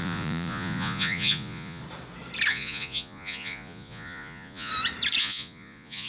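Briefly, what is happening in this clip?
A flock of budgerigars chirping and chattering in short, scattered calls.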